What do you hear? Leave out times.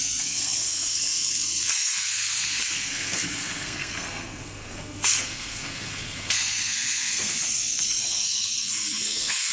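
Industrial rotary-table high-frequency welding and cutting machine cycling.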